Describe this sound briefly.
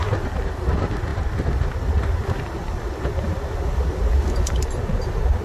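Wind rushing and buffeting the microphone at the open window of a moving truck, with a fluctuating low rumble from the air and road.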